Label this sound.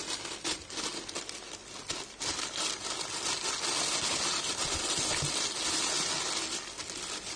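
plastic bag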